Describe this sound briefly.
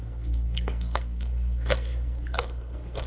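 Close-miked eating of a som tam meal with crispy fried pork: repeated sharp crunching bites and chewing.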